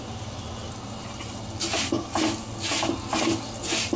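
Wooden spoon stirring and scraping crumbly roasted semolina, raisins and khoya in a nonstick pan, about two strokes a second starting about two seconds in, over a low steady hum.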